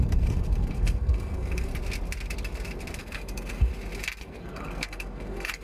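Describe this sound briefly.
Crackling and scraping as a sheet roof panel is pried up by hand out of its rusty metal frame, with many sharp cracks spread through the lift.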